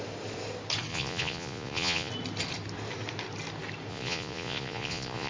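Soaked split moong dal being spooned into a steel grinder jar: faint wet pattering of the lentils with a few light clicks, the clearest about a second in, two seconds in and near the end.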